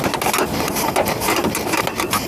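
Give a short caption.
Quick, irregular clicks and clinks of a wrench being worked on the fastenings of a roadster's side curtain.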